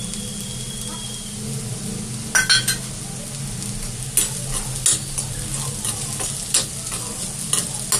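Metal spoon stirring a mixture in a steel kadhai, knocking and scraping against the pan in several sharp clinks over a faint sizzle of frying, with a low steady hum underneath.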